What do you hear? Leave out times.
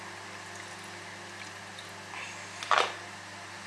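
Steady low hum of running kitchen equipment, with two short knocks of a container or utensil against the pan as white liquid, likely coconut milk, is added to the curry.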